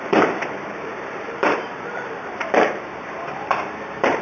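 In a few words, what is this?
fireworks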